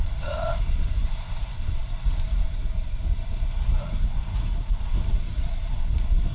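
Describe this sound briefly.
Wind buffeting the microphone of a motorcycle riding at speed: a heavy, steady low rumble of wind and road noise.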